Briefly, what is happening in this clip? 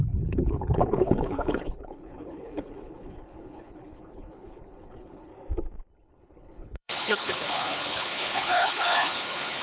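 Muffled underwater sound of a camera held under in a mountain stream's plunge pool.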